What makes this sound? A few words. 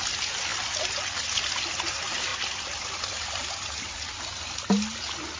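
water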